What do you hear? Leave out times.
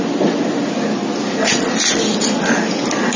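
Steady low hum.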